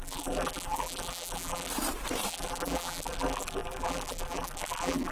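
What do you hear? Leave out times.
Matcha-coated ice being bitten and chewed close to a lapel microphone: a dense, unbroken run of crisp crunches and crackles.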